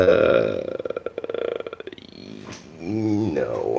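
A man's wordless voice: a drawn-out low hum that breaks into a rattly, creaky rasp, then a second short hum about three seconds in.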